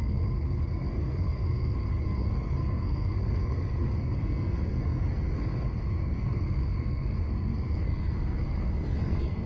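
Loud, steady deep rumble with thin, unchanging high tones held above it.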